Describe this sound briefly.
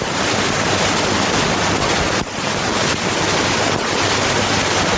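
Loud, steady hiss of static noise, spread evenly from low to very high, with a faint low hum beneath it.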